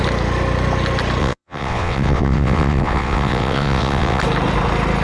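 Motorcycle engine running steadily while riding over a rough dirt and gravel track, with scattered knocks and rattles and a louder patch of jolting about two seconds in. The sound drops out for a moment at a cut about a second in.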